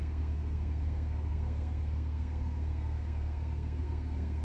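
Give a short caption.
A large engine running steadily, a constant low drone with no change in pitch or level.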